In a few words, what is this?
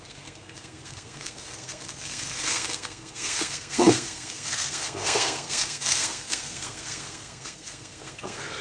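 plastic bag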